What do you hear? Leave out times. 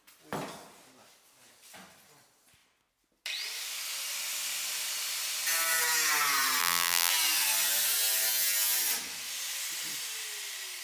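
A few knocks and clicks.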